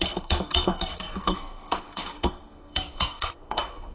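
Metal spoon beating raw eggs in a ceramic bowl: quick clinks of the spoon against the bowl, about five a second, thinning to scattered clicks and knocks in the second half.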